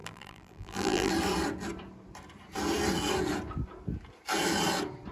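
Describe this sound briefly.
Round chainsaw file pushed across the cutters of a saw chain, sharpening it by hand.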